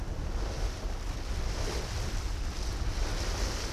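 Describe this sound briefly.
Wind buffeting the microphone and water rushing past the hull of a small motor tug (sleepvlet) under way, over a low steady rumble.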